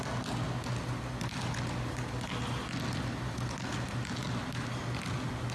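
Size 2 mini soccer balls being juggled by several players: irregular light taps of feet on the balls, with the odd bounce, a few per second. Under them runs a steady low hum.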